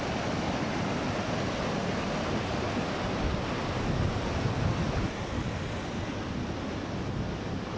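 Mountain stream rushing and tumbling over rocks in a small cascade, a steady even roar that eases slightly about five seconds in.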